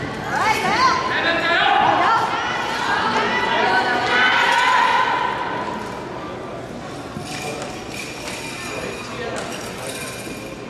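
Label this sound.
crowd voices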